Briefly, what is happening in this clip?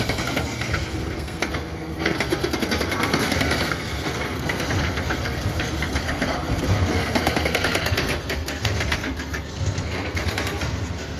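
Komatsu hydraulic excavators' diesel engines running, with irregular knocks, clanks and crashes as the machines break up a building.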